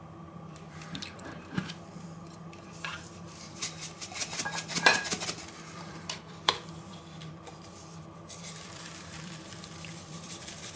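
Metal spice tin of dried rosemary being handled and opened, with several sharp clicks and clinks of the tin and its lid. About two-thirds of the way in, a steady dry rustle begins as the rosemary is shaken from the tin onto boiled potatoes in a plastic tub.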